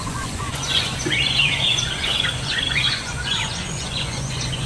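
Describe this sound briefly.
Small birds chirping.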